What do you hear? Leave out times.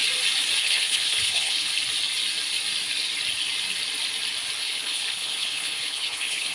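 Yogurt-and-spice-marinated chicken pieces sizzling in hot oil.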